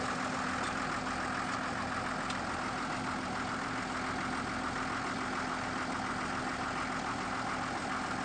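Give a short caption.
Case 930 tractor's 6.6-litre six-cylinder diesel engine idling steadily, heard close up.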